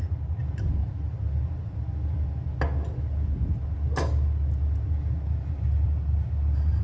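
Steady low background rumble, with two sharp clicks about a second and a half apart near the middle and a couple of fainter ticks before them.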